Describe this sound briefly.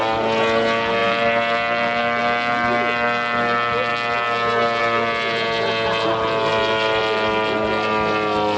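Model aerobatic airplane's engine and propeller droning steadily in flight overhead, the pitch slowly rising and falling as it manoeuvres.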